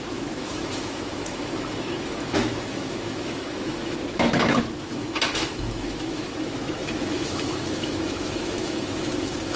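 Thick masala gravy bubbling steadily in a kadai as fried chicken tikka pieces are scraped in from a frying pan, with a loud clatter of pan and spatula against the pot about four and a half seconds in, a smaller one just after, and then stirring.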